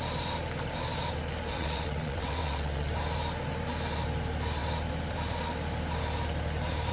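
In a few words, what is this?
forklift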